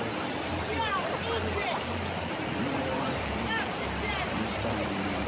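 River water rushing steadily past rocks, with people laughing and calling out over it.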